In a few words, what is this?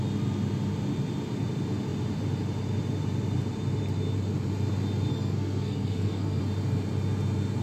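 aircraft engine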